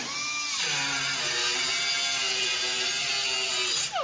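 Power tool cutting through a metal mounting bracket, running steadily with a dense hiss, then let off about four seconds in, its pitch falling quickly as it spins down.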